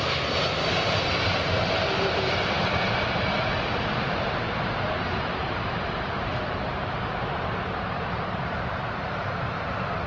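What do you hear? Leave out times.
Boeing 767 jet airliner on final approach passing low overhead.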